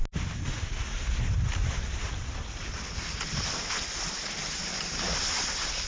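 Wind rumbling on a body-worn camera microphone as a cross-country skier glides along a snowy forest track, with a few faint clicks. The sound drops out for a moment just after the start.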